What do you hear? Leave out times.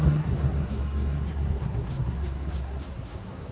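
Riccardo Tonarini Lobster quarter-hollow straight razor scraping through beard stubble in a series of short, crisp strokes.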